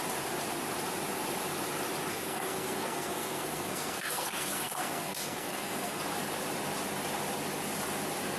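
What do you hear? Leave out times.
Aquarium aeration bubbling steadily, air bubbles rising through the tank water.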